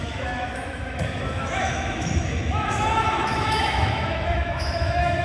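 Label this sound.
referee whistle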